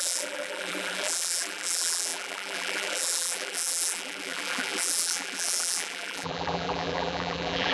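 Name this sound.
3D printer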